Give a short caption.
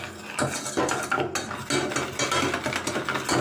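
Wire whisk beating yogurt and powdered sugar in a metal pan, its wires scraping and clicking against the pan over and over.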